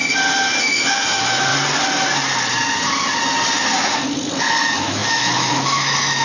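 Road traffic noise with wind rushing over the microphone, and a vehicle engine revving up twice, about one and a half seconds in and again past the middle.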